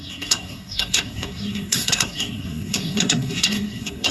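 Open-end wrench tightening a small fine-threaded bolt on a rear drum-brake backing plate: a series of irregular sharp metal clicks as the wrench is worked and repositioned, over a steady low hum.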